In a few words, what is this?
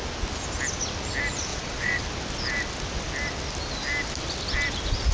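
bird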